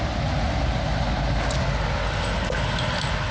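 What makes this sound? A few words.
ball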